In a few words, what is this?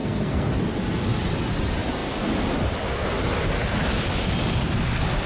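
ocean waves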